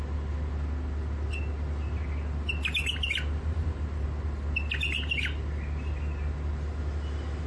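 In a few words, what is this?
bulbul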